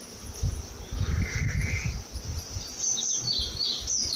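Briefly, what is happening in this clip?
Rustling and soft bumps in the grass as a young Norwegian Elkhound puppy rolls about and chews a plush toy.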